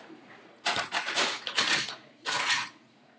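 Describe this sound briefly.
Grey plastic Thomas TrackMaster toy train track pieces clacking and scraping on a tabletop as they are handled and fitted together, in irregular bursts of clicks and rustle.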